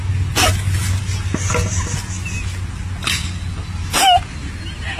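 Dog barking in a few short, sharp barks, the loudest about four seconds in.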